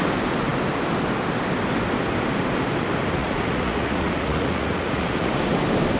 on the beach, wind, Sound of the waves, birds sound
Zoom H2n MS+XY
Manzhou Township, Pingtung County, Taiwan